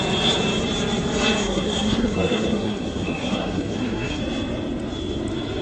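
Steady drone of an engine with a faint high whine over it.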